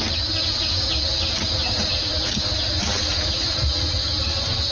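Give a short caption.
A steady high drone of jungle insects.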